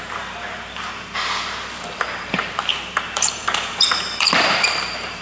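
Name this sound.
table tennis ball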